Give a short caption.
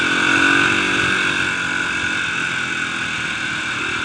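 Dirt bike engine running under way.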